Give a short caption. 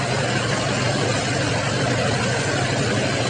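Sawmill band saw running steadily while sawing bengkirai hardwood into slabs, a dense mechanical noise with a fixed high whine.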